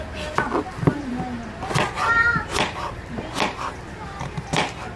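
A knife cutting peeled potatoes into small pieces on a plastic chopping board: four sharp knocks of the blade striking the board, about a second apart, with lighter cuts before them.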